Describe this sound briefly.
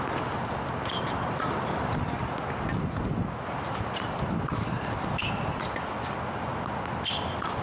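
Tennis balls bouncing on a hard court and being hit with a racket, with footsteps and shoe scuffs between. Sharp pops come irregularly.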